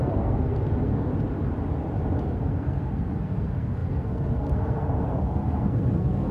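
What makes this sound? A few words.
outdoor ambience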